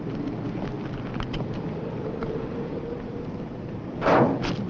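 Sheet-metal front panel of a rooftop air-vent housing being pulled open: a short, loud metallic noise about four seconds in and a lighter one just after, over a steady background rush.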